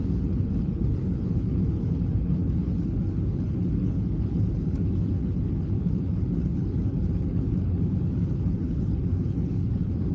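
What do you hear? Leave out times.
Cabin noise of a Boeing 737-700 on approach, heard from a window seat over the wing: a steady low rumble of the CFM56 engine and the airflow past the fuselage.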